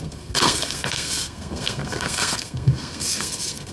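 Plastic binder sleeve pages and a card ticket being handled: a few short crinkling rustles and soft clicks.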